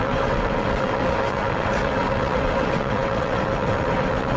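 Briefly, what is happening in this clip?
LNER class O4 2-8-0 steam locomotive No. 63601 moving slowly toward the platform: a steady rushing noise with a held tone and no distinct exhaust beats.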